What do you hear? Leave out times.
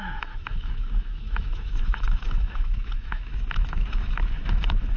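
Downhill mountain bike ridden fast down a dirt trail: the tyres rumble over the ground while the chain and frame rattle, giving frequent sharp clicks and knocks, with a heavy low rumble of wind buffeting the camera microphone.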